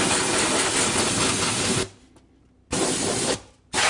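Can of compressed air spraying in blasts to blow dust out of a laptop: a long blast that stops about two seconds in, a short one about a second later, and another starting near the end.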